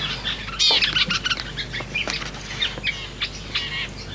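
Birds chirping and calling in the bush, many short high chirps with one louder downward-sweeping call about a second in.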